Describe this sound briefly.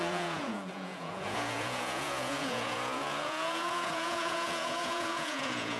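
Dakar rally-raid buggy's engine at high revs as it powers through a dirt corner.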